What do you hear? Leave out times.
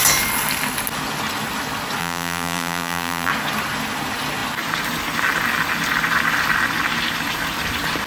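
Rice tapped out of a plastic mesh strainer into a stainless steel pot.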